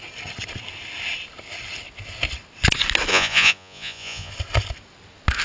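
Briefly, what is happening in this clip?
ATV ridden over a rocky dirt trail, heard through a GoPro's waterproof housing: muffled knocks and rattles throughout.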